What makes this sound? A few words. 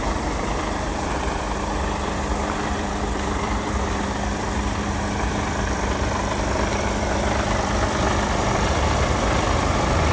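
truck engine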